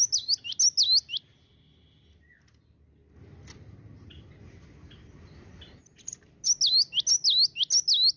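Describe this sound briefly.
Cinereous tit singing.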